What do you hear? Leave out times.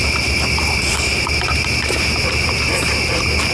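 Night insects chirring in a steady, unbroken chorus.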